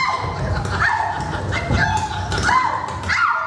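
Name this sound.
yelping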